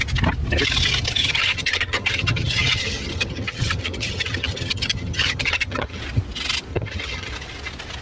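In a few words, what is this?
brush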